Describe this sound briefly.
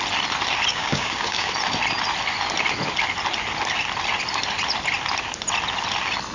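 Billy can boiling hard on the campfire.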